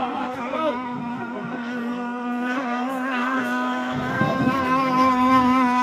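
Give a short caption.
Hydroplane's engine running at speed across a pond: a steady high-pitched buzz with many overtones, wavering in pitch now and then as the boat runs.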